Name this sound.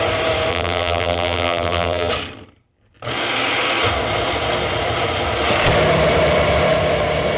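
blender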